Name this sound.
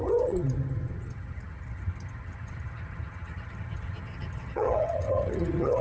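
dog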